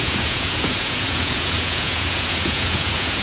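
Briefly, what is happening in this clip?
Steady rain, an even unbroken hiss with a few faint ticks of individual drops.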